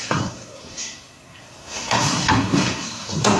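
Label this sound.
elevator door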